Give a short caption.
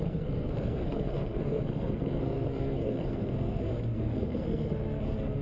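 Opel Astra F GSi rally car's four-cylinder engine running hard under load, heard from inside the cabin together with road and tyre noise.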